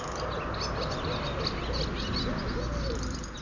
Chamesson, France - Turtledoves
In this small village of the Burgundy area, we are in a very old wash-house. Just near, turtledoves are singing a very throbbing vocal. Around, swallows are moving fast and singing on an electric wire.
31 July